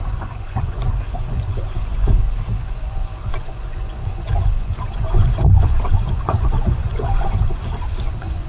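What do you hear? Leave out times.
Sea water lapping and slapping against a kayak's hull over a steady low rumble.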